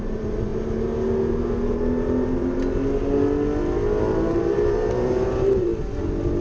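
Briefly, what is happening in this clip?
Porsche Cayman GT4's flat-six engine on track at high revs.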